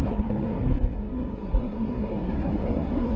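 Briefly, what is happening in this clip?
Wind rushing over a racing cyclist's camera microphone at speed: a steady, heavy rush with a faint steady hum underneath.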